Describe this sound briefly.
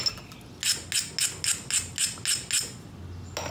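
Stone knapping by pressure flaking.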